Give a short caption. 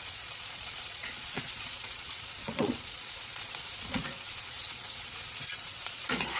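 Broccoli and zucchini sautéing in butter and oil in a nonstick frying pan over a gas flame: a steady sizzle, broken by four sharp clicks of utensils against the pan.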